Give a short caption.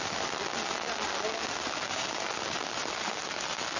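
Heavy rain pouring onto a flooded street and paving, a steady dense hiss of drops splashing into standing water.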